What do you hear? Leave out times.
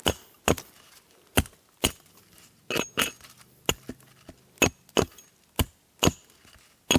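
Silky Gomboy 240 folding saw cutting through a log in quick, even back-and-forth strokes.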